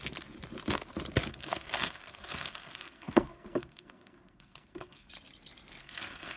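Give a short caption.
Clear plastic shrink wrap crinkling and tearing as it is peeled by hand off a cardboard gift box, in irregular crackles with sharp snaps.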